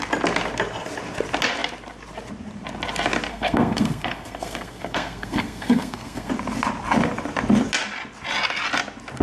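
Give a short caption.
Irregular clicks, taps and rubbing as hands handle a 1952 Belfoca folding camera's lens shutter and fit a flash sync cord to it.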